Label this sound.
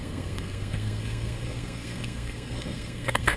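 footsteps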